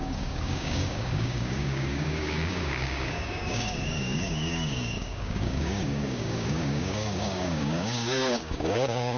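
Enduro dirt bike engine revving hard through deep mud, its pitch rising and falling again and again with the throttle, louder and sweeping more widely as the bike passes close by near the end.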